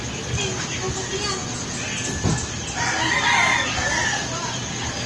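A rooster crowing, a long call about three seconds in, with a short falling call shortly after the start.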